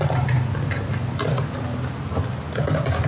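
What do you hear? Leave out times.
Computer keyboard typing in quick bursts of keystrokes, with short pauses between the bursts.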